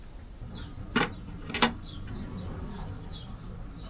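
Two sharp plastic clicks about half a second apart as a multi-pin wiring connector inside an EcoFlow Delta Max power station is worked out of its socket. This is the plug suspected of a poor contact in one of its sockets, the cause of the unit not turning on.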